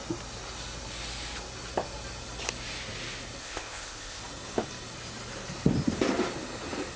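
Steady hiss of steam from a stainless food steamer, with several light knocks as plates are set down on the counter and a louder clatter about five and a half seconds in.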